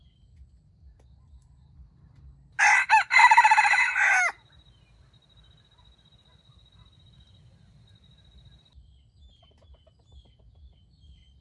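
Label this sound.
rooster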